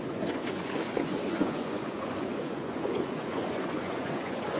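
Shallow rocky river running steadily, with a few short splashes and drips as a cast net is lifted out of the water.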